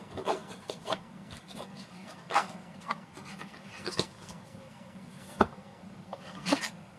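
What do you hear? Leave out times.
Unboxing a Canon lens box by hand: quiet scattered taps and clicks with rubbing and sliding of the box and its paper inserts.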